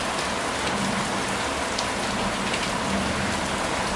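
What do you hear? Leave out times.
Steady rain falling on a tiled roof.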